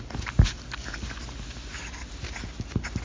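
A puppy softly mouthing and nibbling a person's finger: faint scattered clicks and rustles, with one dull thump about half a second in.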